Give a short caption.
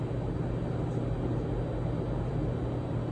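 A 52-inch Hunter Original ceiling fan with a PSC oil-bath motor, running with four blades fitted: a steady rush of air with a constant low hum.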